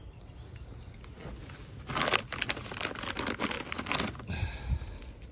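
Low steady hum from a Lennox AC condenser unit whose fan is not spinning, its condenser fan motor seized. About one and a half seconds in comes a couple of seconds of crackling, rustling clicks, and near the end a single dull thump.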